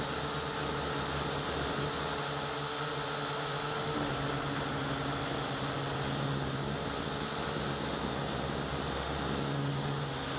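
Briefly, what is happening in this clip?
Syma X8C quadcopter's motors and propellers running steadily, heard close from the camera on board the drone. The whine holds several steady pitches that step up and down a few times as the motor speed changes.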